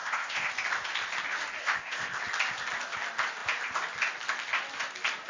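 Audience applauding: many hands clapping steadily, dying down near the end.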